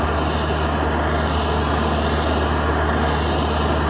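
Small handheld torch flame hissing steadily as it heats the plastic tank wall around a drilled hole to melt it, over a steady low hum.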